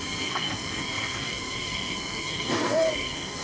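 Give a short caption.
Cicadas singing in a steady chorus of several high tones, one of them pulsing evenly.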